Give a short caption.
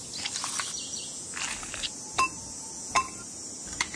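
Drinks being made in a glass.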